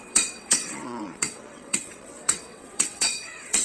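Hand hammer striking a red-hot iron blade on an anvil while forging a knife: about nine ringing metal-on-metal blows, roughly two a second and slightly uneven.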